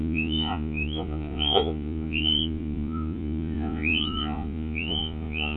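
Great crested flycatcher calling: a string of short, rising whistled notes, about eight in six seconds, over a low steady hum.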